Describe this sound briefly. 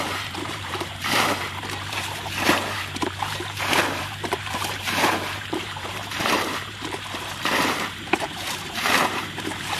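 A plastic bucket repeatedly scoops and flings muddy water out of a shallow channel as it is bailed by hand.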